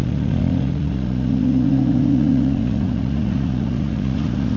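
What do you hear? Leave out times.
Audi S3 8V's turbocharged 2.0-litre four-cylinder, stage 2 tuned with a cold air intake and downpipe, running at low revs with its pitch rising and falling a little under light throttle at low speed.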